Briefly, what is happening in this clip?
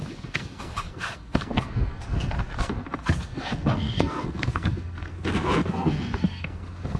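Irregular knocks, thumps and rustling from footsteps and handling on a fishing boat's deck, with a steady low hum underneath.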